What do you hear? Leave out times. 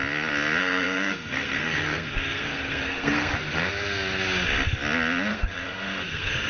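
KTM 250 dirt bike engine revving hard, its pitch climbing and dropping over and over as the rider works the throttle and gears along the track.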